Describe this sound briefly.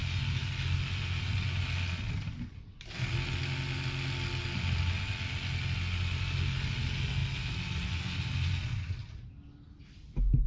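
Small electric motors of a homemade RC model tractor running while it drives with its rotavator attached, a steady whir with gear noise.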